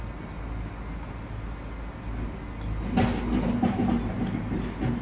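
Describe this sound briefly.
Steady low outdoor rumble.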